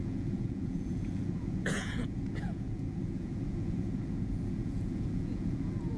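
Steady low roar of an airliner cabin in flight on the descent to landing, with one brief sharp noise about one and a half seconds in.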